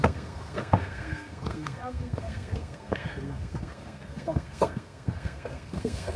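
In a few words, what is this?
voices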